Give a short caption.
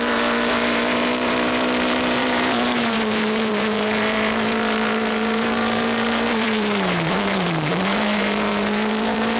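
Engine of a Volkswagen-engined Dallara 392 Formula 3 car under hard acceleration, heard from the cockpit: the pitch climbs through each gear and drops sharply at every upshift.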